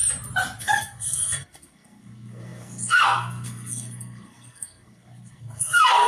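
White Pomeranian yelping and whining. There is a quick run of short yelps in the first second and a half, then single yelps that drop in pitch about three seconds in and again near the end.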